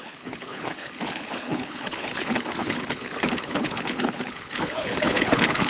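Mountain bike riding fast down a rough, stony trail: tyres crunching and the bike rattling over loose rocks, a dense run of small knocks over a steady rush of noise.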